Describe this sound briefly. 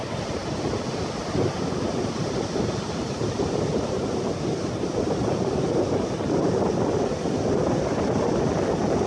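Rough surf breaking on a sandy beach: a steady rushing roar of white water that swells and eases, with wind buffeting the microphone.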